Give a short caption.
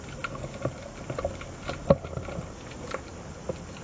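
Underwater ambience picked up by a camera in its housing: a steady hiss with a dense crackle of small clicks.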